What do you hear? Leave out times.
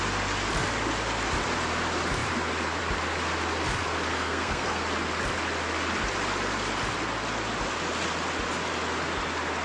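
A river rushing over a shallow, rocky riffle: a steady, even rush of white water.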